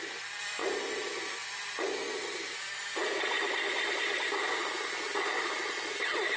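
Battery-powered toy robot's small electric motor and plastic gearbox running, pulsing about once a second, then becoming steadier and higher-pitched about three seconds in. The toy has a broken gear in its leg mechanism.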